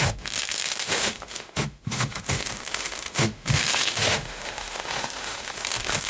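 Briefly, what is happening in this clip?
Crackly Bingsu bead slime being squeezed and stretched by hand, giving a dense run of crackles and crunches with brief pauses between squeezes.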